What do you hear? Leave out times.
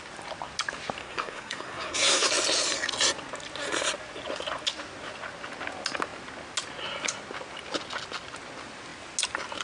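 A person eating fried noodles with chopsticks: close-up chewing and mouth sounds with frequent short, sharp clicks throughout.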